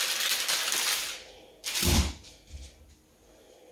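Wax paper crinkling as a wax-coated cheese is pulled off it, then a single heavy thunk about two seconds in as the cheese is set down on the bench, with a lighter knock just after.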